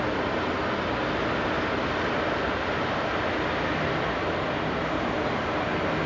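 Steady machinery noise from a concrete pour: the concrete pump and a poker vibrator running as the fresh concrete is placed and vibrated.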